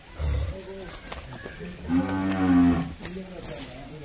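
Cattle mooing: one long, low moo lasting about a second, starting about two seconds in.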